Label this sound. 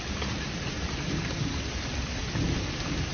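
thunderstorm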